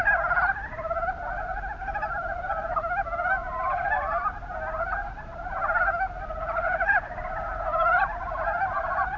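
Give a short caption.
Mountain brown frogs (Rana ornativentris) calling in a continuous chorus: many short, overlapping notes that never pause.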